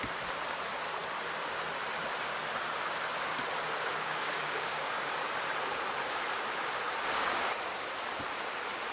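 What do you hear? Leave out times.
Shallow creek rushing steadily over rocks in riffles.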